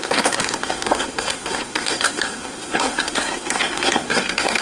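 A run of irregular light clicks and scratches from hands working the AEM X-series gauge free of its cardboard box, undoing the small screws that hold it in the packaging.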